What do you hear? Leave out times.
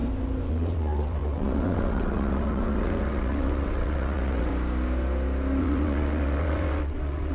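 Chevrolet Caprice 9C1's LT1 V8 at racing speed, heard from inside the cabin: a heavy low drone whose pitch repeatedly rises and falls as the engine pulls, lifts and is shifted through the T56 six-speed manual.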